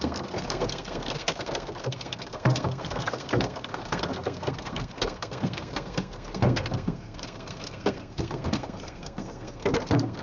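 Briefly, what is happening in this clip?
Hail and heavy rain drumming on a car's roof and windows, heard from inside the cabin: a loud, dense, unbroken patter of hard hits.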